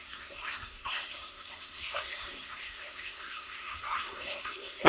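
Garlic paste and green chillies frying in hot oil in a wok: a soft, irregular crackling sizzle as a spoon stirs, with a faint steady hum underneath. A single knock near the end, the spoon against the pan.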